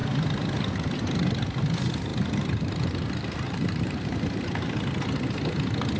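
1953 John Deere Model 60's two-cylinder engine running at parade pace, a steady low rumble as it pulls a train of barrel cars.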